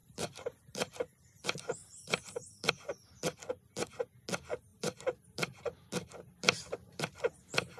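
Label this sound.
knife chopping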